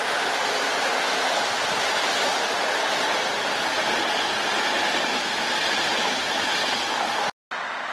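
Passenger train coaches rolling past close by, a steady loud rush of wheel and rail noise. It cuts off abruptly near the end, and a quieter steady noise follows.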